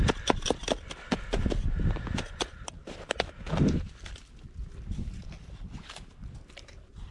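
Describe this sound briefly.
Wind buffeting the microphone.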